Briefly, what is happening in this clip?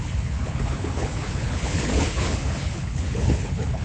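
Wind buffeting the microphone.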